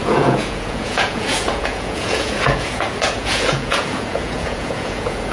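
Hands working dough in a glass mixing bowl on a wooden board: scattered light knocks and clicks as the bowl is tilted and turned on the board, with soft rubbing of the dough.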